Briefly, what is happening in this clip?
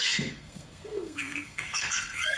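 A baby laughing hard in three rounds of breathy belly laughter.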